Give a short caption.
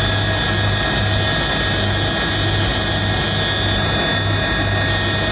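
Helicopter cabin noise: steady engine and rotor drone with several high, steady whining tones.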